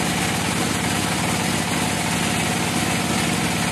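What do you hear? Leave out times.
Large log band saw running steadily while it cuts lengthwise through a softwood log, a continuous machine drone with motor hum under the sawing noise.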